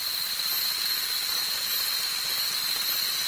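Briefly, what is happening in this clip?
Night insect chorus: a steady, high-pitched buzzing over a soft hiss.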